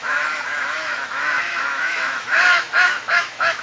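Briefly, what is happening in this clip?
Ducks quacking: a run of quacks.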